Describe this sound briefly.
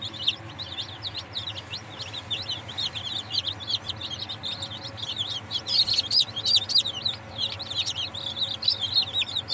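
Chicken chicks hatching and peeping.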